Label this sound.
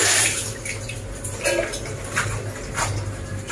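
water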